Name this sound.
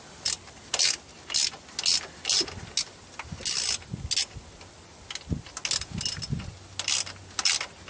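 ratchet wrench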